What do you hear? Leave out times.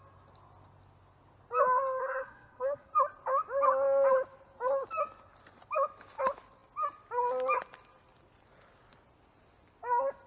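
Beagles baying on a rabbit's trail: a few single yelps.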